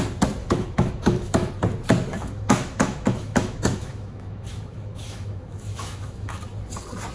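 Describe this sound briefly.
Steel trowel spreading Marmorino lime plaster across a sample board, scraping and rubbing in repeated strokes.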